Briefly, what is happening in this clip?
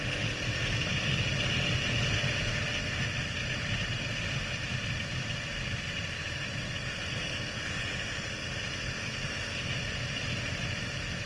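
KTM Duke 390's single-cylinder engine running steadily at highway cruising speed, mixed with wind rushing over the camera microphone.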